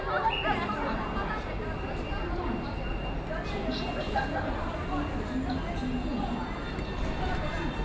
Zhongshan Park Station, Changning District - walking in the Station
walking in the Station, Broadcasting messages in the Station, Binaural recording, Zoom H6+ Soundman OKM II